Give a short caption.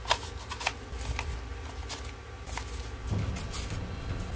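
Hands handling a plastic Nerf dart magazine, loading foam darts into it: a string of sharp plastic clicks and rattles, spaced irregularly.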